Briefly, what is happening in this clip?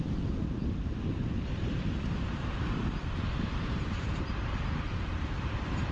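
Wind buffeting the microphone: a loud, steady, gusty low rumble, with a fainter even hiss of background noise above it.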